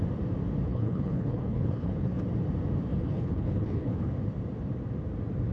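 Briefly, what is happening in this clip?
Steady in-flight cabin noise of an Airbus A319-111, heard at a window seat over the wing: the low hum of its CFM56 engines and the rush of air past the fuselage.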